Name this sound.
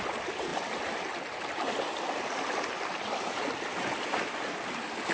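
waves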